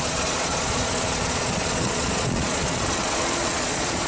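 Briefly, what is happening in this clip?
Steady motor-vehicle noise, broken by a few sharp knocks.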